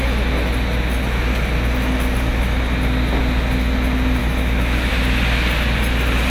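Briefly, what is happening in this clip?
A steady low hum runs throughout.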